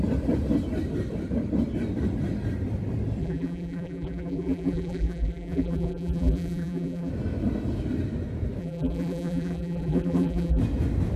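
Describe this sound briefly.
Freight train rolling past close by: steel wheels clicking over the rail joints, with the cars rumbling and rattling.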